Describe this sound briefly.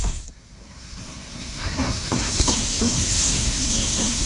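Spice paste sizzling as it fries in a little oil in a frying pan, stirred with a spatula that scrapes and taps against the pan.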